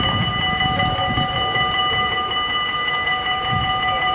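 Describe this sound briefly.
Dutch level-crossing warning bells ringing steadily as the half-barriers lower, signalling an approaching train.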